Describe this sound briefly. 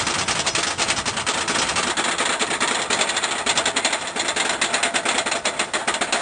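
Flying roller coaster train climbing the chain lift hill: a rapid, even clatter of clicks from the lift chain and anti-rollback ratchet.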